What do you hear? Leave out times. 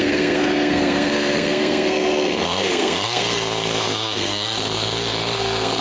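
Two-stroke chainsaw cutting firewood logs. It runs at high, steady revs.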